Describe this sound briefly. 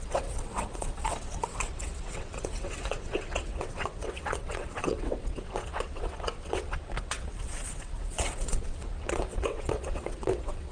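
Close-miked biting and chewing of linked Vienna sausages: a steady run of sharp bites and wet chewing sounds.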